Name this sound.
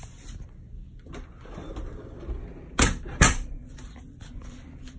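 knock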